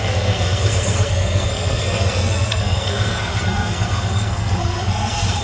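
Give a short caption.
Electric RC rock crawler on a Power Hobby 10.2 chassis, running on 4S, climbing a near-vertical boulder face and cresting the top: its motor and drivetrain run steadily over a constant low rumble.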